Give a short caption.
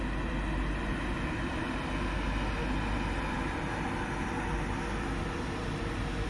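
LNER Class 91 electric locomotive powering away, its cooling fans running up.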